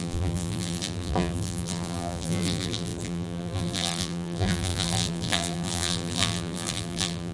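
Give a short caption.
A spatula stirring and mashing thick, sticky sweet pongal in a pressure cooker pot.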